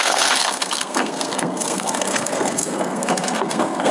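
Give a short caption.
A car's back window glass smashed in.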